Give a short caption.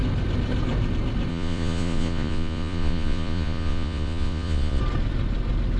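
Chenglong heavy truck's diesel engine running under way, heard from inside the cab.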